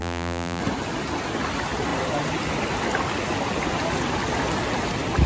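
Shallow stream of monsoon runoff rushing steadily over rocks. A low rumble joins near the end.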